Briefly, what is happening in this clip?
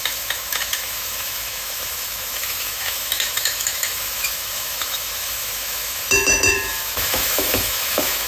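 Diced onion, carrot and celery sizzling in a heavy pot as tomato paste is stirred through, with a spoon scraping and clicking against the pan.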